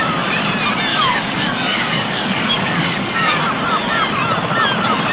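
A large flock of wild geese honking, with many short calls overlapping continuously over a steady hiss.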